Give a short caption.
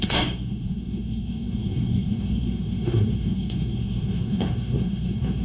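Salt cod fritter batter frying in shallow oil in a griddle pan with a faint sizzle over a steady low hum.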